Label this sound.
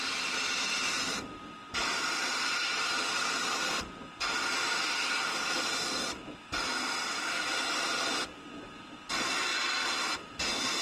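sandblaster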